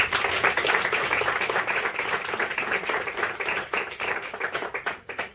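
Small audience applauding. The clapping starts suddenly, stays dense, then thins to a few last separate claps near the end.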